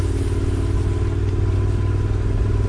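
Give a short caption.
Steady rumble of wind and road noise picked up by a camera on a racing bicycle's handlebars as it rides in a pack on wet pavement, with tyre hiss and drivetrain whir.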